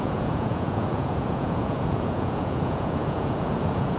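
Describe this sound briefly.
Steady, loud wind rush over the microphone of a vehicle moving at road speed, with no distinct engine note standing out.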